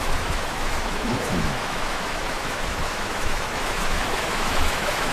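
A shallow, rocky river rushing steadily, with an uneven low rumble underneath.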